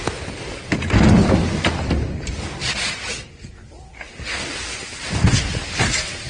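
Handling noise from a phone camera: rubs and knocks, the loudest a single thump about a second in, with smaller thumps later. No engine is running.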